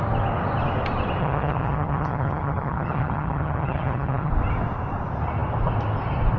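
Steady outdoor background noise with faint, scattered bird calls.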